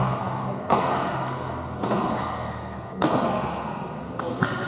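Badminton rally: rackets strike the shuttlecock about once a second. Each sharp smack rings on briefly in a large hall, and the last two hits near the end are lighter.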